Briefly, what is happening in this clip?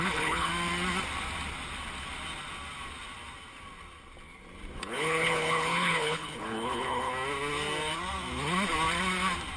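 KTM 125 two-stroke dirt bike engine revving hard, its pitch climbing and dropping over and over as the rider works through the gears.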